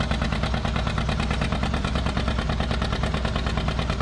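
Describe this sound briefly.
John Deere 720 two-cylinder tractor engine running steadily and loudly at a tractor pull.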